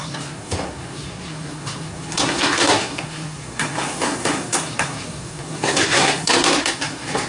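Metal spoons and utensils clattering and scraping against steel pans, pots and spice trays in irregular bursts, with a few single clinks, over a steady low hum from the kitchen's extractor hood.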